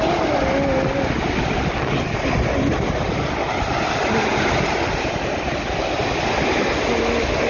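Small sea waves breaking and washing up a sandy beach in a steady wash, with wind buffeting the microphone and adding a low rumble.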